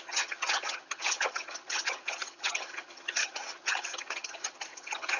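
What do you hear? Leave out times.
Thin clear plastic bag holding plastic model-kit sprues crinkling as it is handled, with small clicks of the plastic parts inside.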